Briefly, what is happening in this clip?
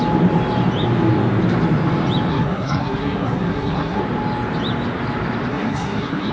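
Distant outdoor warning sirens holding a steady alert tone that fades in and out, over a steady background rumble.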